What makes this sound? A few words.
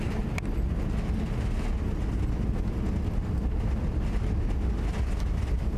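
jet airliner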